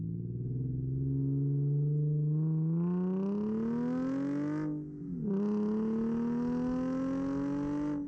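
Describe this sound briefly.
Nissan 350Z's 3.5-litre V6 heard at the tailpipe through an exhaust with test pipes in place of the catalytic converters, nearly straight-piped and much louder.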